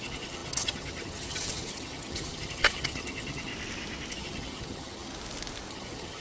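Leaves and stems rustling with a few twigs snapping, the sharpest snap about two and a half seconds in, as someone pushes through dense undergrowth.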